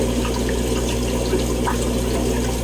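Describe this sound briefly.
Aquarium sponge filter bubbling steadily, air rising up its lift tube and breaking at the water surface as an even trickling, with a low steady hum underneath.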